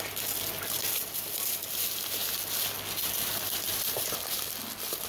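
Hands crinkling and rustling a plastic bag and taped cardboard packaging while unwrapping a bicycle helmet, with many small sharp crackles, over a faint low hum.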